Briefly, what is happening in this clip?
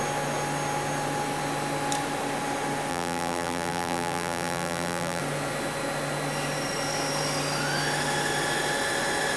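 Mazak CNC lathe running with a steady machine hum as the tool turret is brought up to the face of the part.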